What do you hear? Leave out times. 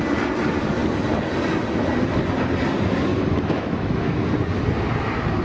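Embraer E190 jet's two General Electric CF34-10E turbofans at takeoff thrust as it climbs out.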